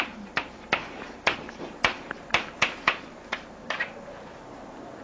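Chalk tapping and scraping on a chalkboard as a word is written: a run of sharp taps, about two a second, that stops about three and a half seconds in, leaving faint steady hiss.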